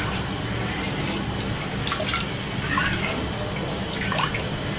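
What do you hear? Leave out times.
Watermelon juice being stirred with a spatula in a metal pan: quiet liquid sloshing with scattered small clicks and ticks as the spatula moves against the pan, over a faint steady low hum.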